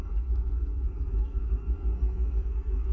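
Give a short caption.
Steady, loud wind rumble on the microphone of a camera mounted on a moving electric bicycle, mixed with the noise of highway traffic passing alongside.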